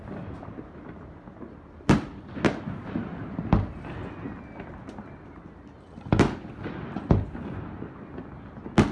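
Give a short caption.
Fireworks display.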